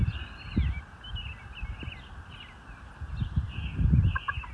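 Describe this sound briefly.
Chickens foraging and calling.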